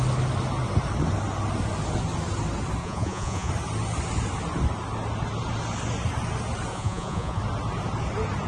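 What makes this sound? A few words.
road traffic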